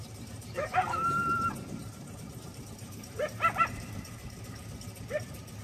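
Coyote giving an alert, barking repeatedly: a bark about half a second in that runs into a short held howl, a quick run of three barks near the middle, then two single barks.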